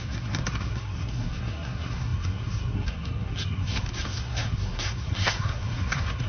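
Paper banknotes rustling and sliding as they are tucked into a clear plastic envelope in a ring binder, and a binder page is turned; light, scattered rustles and crinkles over a steady low hum.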